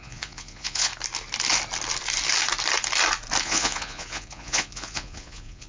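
Foil wrapper of a football trading-card pack crinkling as it is torn open and the cards are pulled out, loudest in the middle and then dying down to a soft rustle with one sharp click.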